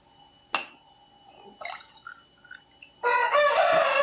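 Two sharp knocks of glassware being handled, then about three seconds in a rooster crows loudly, one long call lasting over a second, as water is poured into a glass.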